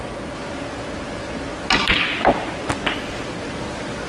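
Snooker balls on a match table as the black is potted: a sharp click of cue on cue ball about two seconds in, the cue ball clicking into the black a moment later, then a few lighter knocks as the black goes into the pocket and the balls settle.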